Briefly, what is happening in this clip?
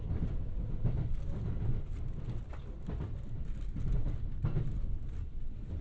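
Running noise of a JR West 521 series electric train heard from inside the carriage: a steady low rumble with sharp clacks as the wheels cross rail joints and points in the station yard.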